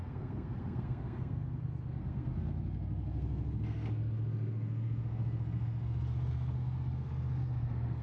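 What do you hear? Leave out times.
Flatbed tow truck's engine running with its hydraulics working as the tilted rollback bed, carrying a wrecked SUV, is drawn back and lowered level. It is a steady low hum that shifts in pitch a few times.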